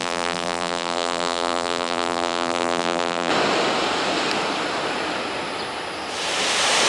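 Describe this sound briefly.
Ocean waves washing onto a shore.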